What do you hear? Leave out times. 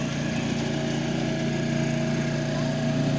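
The small engine of a miniature diesel-outline locomotive running steadily as it hauls a passenger train past.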